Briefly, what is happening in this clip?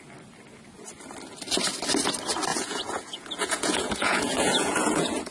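Young chicks peeping in short high calls, over scratchy rustling and knocks from the camera pressing against their down.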